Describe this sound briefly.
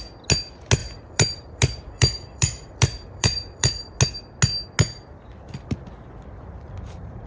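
A hammer striking metal in a steady rhythm.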